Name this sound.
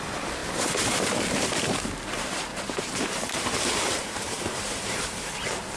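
bag handling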